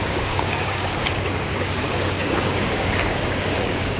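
Shallow seawater lapping and trickling at the shoreline, a steady wash of water.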